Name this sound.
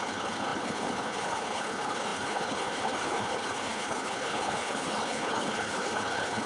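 washing machine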